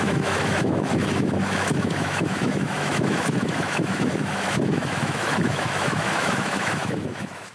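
Outdoor ambience of a mountain stream running over rocks, with wind buffeting the microphone in irregular gusts; it fades out at the end.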